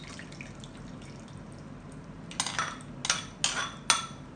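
Thin soup being poured from a glass bowl onto chicken feet in a ceramic bowl: faint at first, then four short splashes and drips in the last two seconds as the bowl is tipped and emptied.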